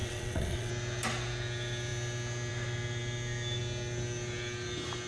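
Steady low electrical mains hum, with two faint clicks in the first second and a half.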